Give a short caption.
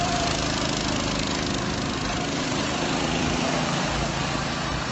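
Small petrol engine of a motorized drift trike revving up and down as the trike slides around on asphalt.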